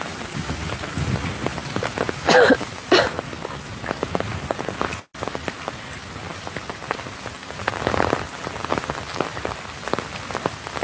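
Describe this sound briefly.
Steady rain, with drops ticking on an umbrella held overhead.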